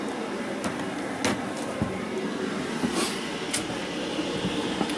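2 kW diesel air heater running steadily, its blower fan and burner giving a continuous airy hum while the unit is still warming up after start-up. A few sharp clicks sound over it, the loudest about one and a half seconds in.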